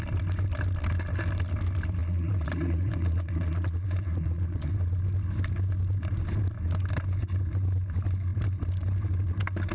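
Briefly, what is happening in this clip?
Loud, steady low rumble of wind and vibration picked up by a saddle-mounted GoPro HD2 as a mountain bike rides a rough dirt and rock trail, with frequent short knocks and rattles from the bumpy ground.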